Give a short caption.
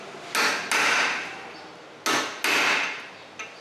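Hammer blows on a hand impact driver seated in a brake rotor's retaining screw, knocking the tight screw loose.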